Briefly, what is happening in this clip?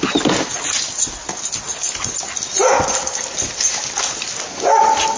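A dog barking in short excited calls while playing chase.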